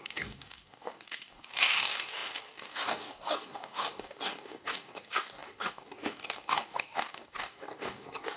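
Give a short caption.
Close-up crunching and chewing of crispy Korean fried chicken: the crust crackles in dense bursts as it is bitten and chewed.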